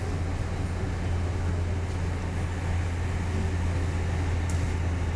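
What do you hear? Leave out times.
Cabin noise of a JR West 113 series electric train under way: a steady rumble of wheels on rail and running gear.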